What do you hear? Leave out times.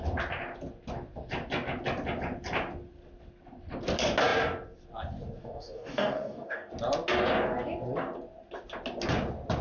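Table football game in play: irregular sharp clacks and knocks as the ball is struck by the plastic players and rattles off the rods and table walls, with a few much louder hits.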